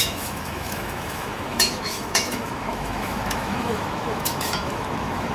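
Metal spatula and scraper clinking and scraping on a flat-top steel griddle while omelet-wrapped gimbap rolls are pushed together. A few sharp metal clinks, one just after the start, two around two seconds in and a couple more near the end, over a steady background hiss.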